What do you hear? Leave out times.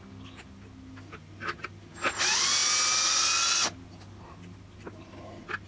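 Ryobi cordless drill-driver spinning screws out of an RC truck's chassis plate in four short runs.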